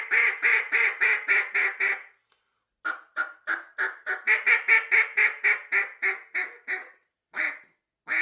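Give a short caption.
RNT Daisy Slayer wooden duck call blown in long strings of rapid quacks, in several runs with short pauses.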